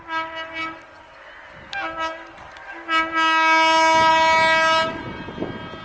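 WAP-7 electric locomotive's horn sounding as the train approaches: two short blasts, then a long steady blast about three seconds in, the loudest part.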